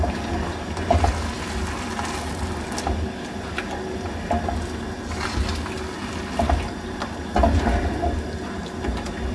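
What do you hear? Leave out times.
Wooden spatula stirring eggs through a thick, simmering tomato sauce in a metal frying pan: scattered soft scrapes and taps against the pan over a faint bubbling sizzle.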